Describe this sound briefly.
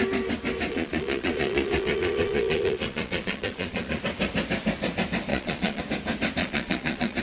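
Steam locomotive hauling a train, its exhaust beating in a steady, rapid rhythm.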